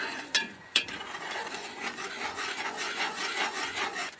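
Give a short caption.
A spoon stirring and scraping around a metal pot of boiling gravy: a steady rough rubbing, with a few sharp knocks of the spoon against the pot.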